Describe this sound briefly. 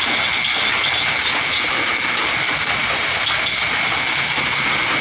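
Rain falling steadily, an even patter of fine drops, with a thin steady high-pitched tone beneath it.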